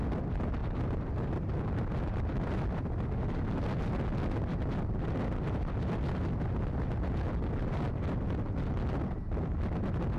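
Wind buffeting the camera microphone on the open stern deck of a car ferry under way. Beneath it is the steady noise of the ferry running and its wake churning.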